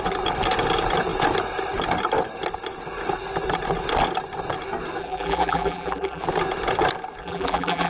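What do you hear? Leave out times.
Bullitt cargo bike clattering and rattling as it rolls over a rough forest trail, with many irregular knocks from the frame and cargo box over a steady mechanical hum.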